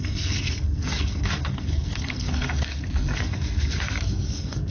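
Sheet of paper rustling and crackling in short irregular bursts as a folded notice is handled and opened, over a steady low rumble.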